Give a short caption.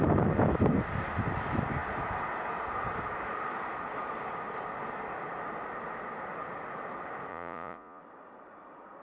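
Freight train of tank wagons passing close by.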